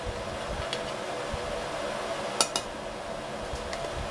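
A metal spoon clinking, a sharp double clink about two and a half seconds in with a few fainter taps around it, as baking powder is spooned from its can into a plastic bowl. A steady hum runs underneath.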